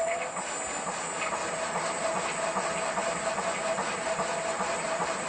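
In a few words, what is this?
shock dynamometer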